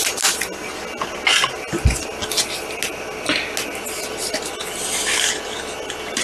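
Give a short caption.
Glossy Topps Chrome trading cards being flipped and slid one behind another in the hand: scattered sharp clicks and short swishes of card stock rubbing on card.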